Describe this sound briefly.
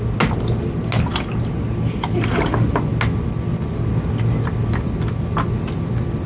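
Water trickling from an upturned plastic bottle onto compost in small terracotta pots, with drips and a few sharp clicks scattered through.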